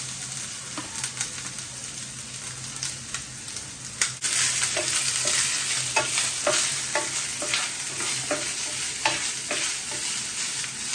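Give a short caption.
Grated coconut roasting with spices in a pan, sizzling as a spatula stirs and scrapes, with scattered knocks of the spatula on the pan.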